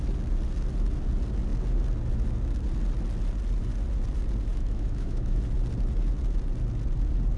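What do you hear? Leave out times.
Car driving at speed on a wet expressway in heavy rain: a steady low road and engine rumble under the even hiss of rain and wet tyres, with a low hum that swells and fades a few times.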